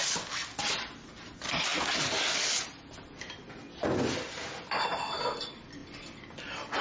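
Packing material rustling in a cardboard box as a ceramic cup and saucer are unpacked, with clinks of the ceramic and a thump about three and a half seconds in.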